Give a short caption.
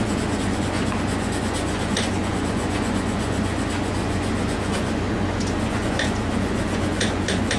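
Graphite pencil shading on drawing paper: a steady soft rubbing and scratching.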